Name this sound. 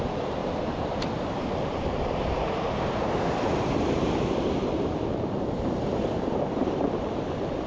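ocean waves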